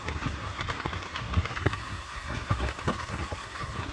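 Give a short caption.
Passenger train running along the track, heard from inside the carriage: a steady rumble and rattle of wheels on rails.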